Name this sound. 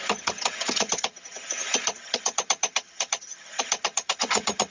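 hammer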